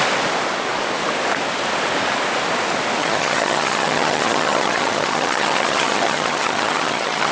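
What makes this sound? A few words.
sea waves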